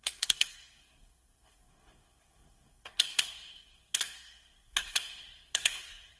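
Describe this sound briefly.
Metal roller drive chain clinking as it is handled: about nine irregular clusters of two to four sharp metallic clicks, each with a brief ring.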